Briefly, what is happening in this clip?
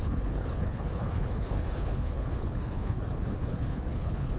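Steady road noise of a car driving along a paved road: an even rumble of tyres and wind, strongest in the low end.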